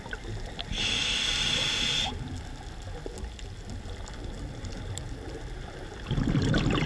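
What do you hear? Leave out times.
Scuba diver breathing through a regulator underwater, slow and regular.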